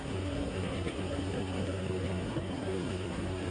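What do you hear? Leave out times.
Eagle UM45 mobile impact crusher running steadily under load, its diesel engine powered up as it crushes concrete rubble, with a constant low hum and a few faint knocks.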